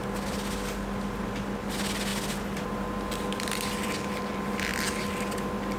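A card sliding into and out of the slots of a stitched leather card holder: a few short scraping rustles, over a faint steady hum.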